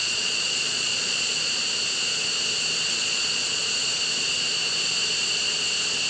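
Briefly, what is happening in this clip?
F-15E Strike Eagle jet engines running on the ground at idle: a steady, high-pitched turbine whine over a loud hiss.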